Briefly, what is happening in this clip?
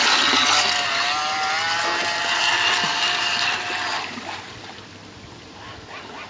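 Aquacraft EP-1 electric outboard on a radio-controlled boat running at speed: a high motor whine that dips slightly in pitch and rises again, with water hiss from the hull.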